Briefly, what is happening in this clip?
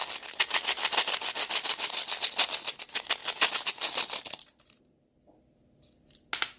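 Sugar-shelled Smarties chocolate candies rattling and clicking as they are handled in and poured from their cardboard tubes.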